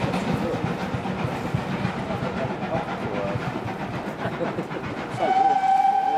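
Steam train running along the line, a steady rumble of wheels on rail. About five seconds in, the locomotive's whistle sounds one long steady note that slides up briefly as it opens and then holds, louder than the running noise.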